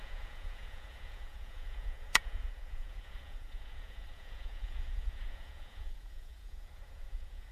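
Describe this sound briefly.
Wind buffeting the microphone over a steady rush of falling water.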